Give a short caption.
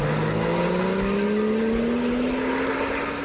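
Porsche 911 GT2's twin-turbo flat-six accelerating hard.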